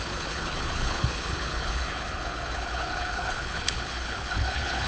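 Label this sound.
go-kart engine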